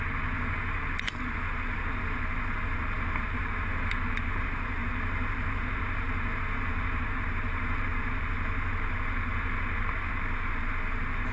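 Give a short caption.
Single-engine light airplane's engine and propeller running steadily, heard inside the cockpit on approach to the runway.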